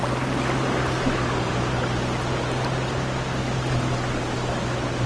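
Jet ski engine running steadily at low speed, a constant low hum over a faint wash of water.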